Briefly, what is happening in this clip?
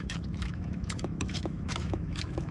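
Sounds on board a small boat at sea.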